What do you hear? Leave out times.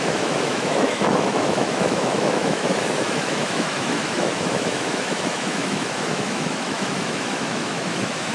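Rhône floodwater churning out below the Vallabrègues dam gates.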